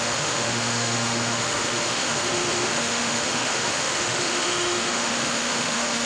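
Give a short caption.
Makino SNC64 CNC vertical machining center running under power: a steady whirring hiss over a low hum, with humming tones that come and go as the table and spindle head move.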